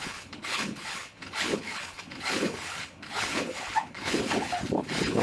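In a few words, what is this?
water beads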